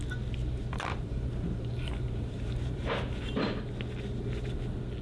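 Gloved hands handling and rag-wiping a motorcycle fork cartridge part: about three short rubbing or knocking sounds over a steady low hum.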